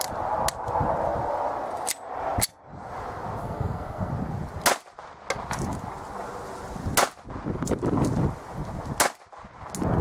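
Ekol Special 99 front-firing blank pistol firing 9mm P.A.K. blanks: several sharp single shots about two seconds apart.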